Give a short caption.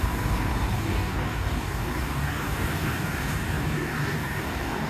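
A car driving past on a wet street.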